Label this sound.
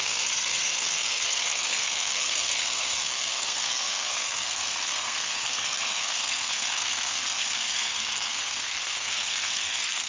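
pouring water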